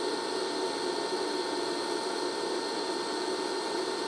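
Steady hiss of a scratch-started TIG arc from a small 110-volt inverter welder running at about 80 amps, with a faint steady high tone over it.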